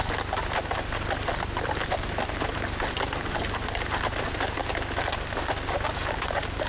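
Horse's hooves clopping on hard, stony ground in many irregular knocks, over a steady low hum.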